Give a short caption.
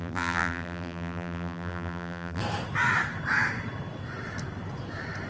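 A tabby kitten eating dry kibble from a plastic bowl, with a few faint crunching clicks. Several short harsh bird calls sound in the background.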